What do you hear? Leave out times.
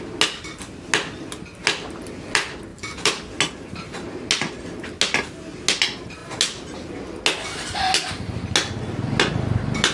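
Hammer blows on red-hot leaf-spring steel on a steel post anvil, forging a cleaver blade.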